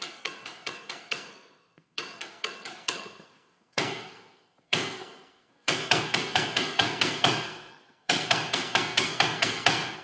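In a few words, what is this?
drumsticks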